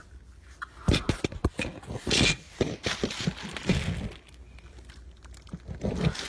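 A string of light knocks and thumps, with a short louder rushing noise about two and a half seconds in.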